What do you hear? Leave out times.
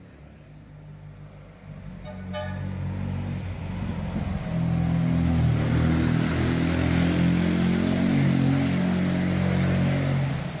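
1972 Fiat 500 L's air-cooled two-cylinder engine through an Alquati sport exhaust, driving past inside a parking garage.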